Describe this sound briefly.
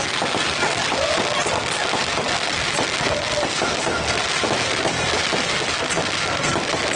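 Aerial fireworks bursting overhead in a dense, continuous crackle of many rapid pops.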